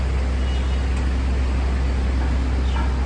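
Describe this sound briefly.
A loud, steady low rumble with a wash of noise over it, of the road-traffic kind.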